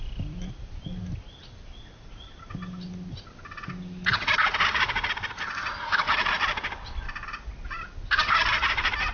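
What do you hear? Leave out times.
Wild turkey gobbling.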